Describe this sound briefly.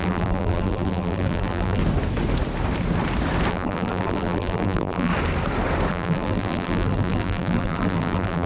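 Wind buffeting the microphone over the rush of the sea as a sailing yacht moves through rough water.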